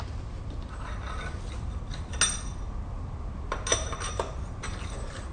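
Steel parts of an Aciera F1 milling machine's removed spindle unit clinking as a long steel rod is drawn out of the spindle: a few sharp metallic clinks with a short ring. The loudest comes about two seconds in, and two lighter ones follow around three and a half seconds in.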